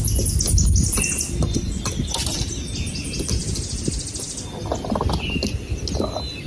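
Birds chirping and trilling over a steady low rumble, with a dull bump about a second in.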